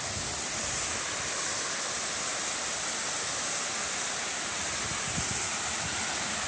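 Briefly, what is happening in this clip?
Waterfalls cascading over rock ledges into plunge pools, a steady rushing of falling water.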